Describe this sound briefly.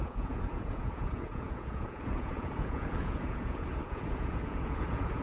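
Steady road and engine rumble inside a moving car's cabin, with some wind noise on the microphone.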